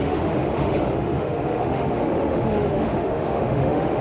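Vintage R1/9 'Arnine' subway car running at speed through a tunnel, its wheels clattering steadily over the rails. The running noise is loud, dense and deep, heard from inside the car.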